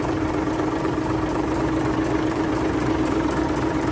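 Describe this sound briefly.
1977 Caterpillar D8K dozer's six-cylinder diesel engine idling steadily.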